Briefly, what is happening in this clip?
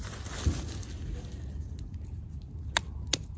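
Hand pruning shears cutting through limp cauliflower stalks at ground level.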